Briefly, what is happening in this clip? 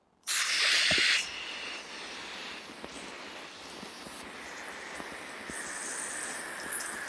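Garden hose spray nozzle shooting a jet of water across a lawn, a hissing spray.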